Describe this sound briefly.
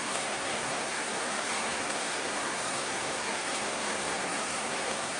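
Steady rain falling on palm trees: an even hiss without a break.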